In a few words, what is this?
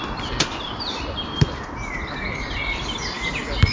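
football kick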